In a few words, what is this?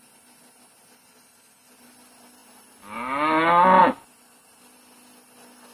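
cow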